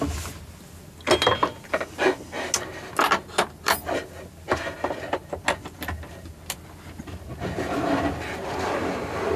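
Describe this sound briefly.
Handling noise of a large studio monitor speaker being lifted and set in place.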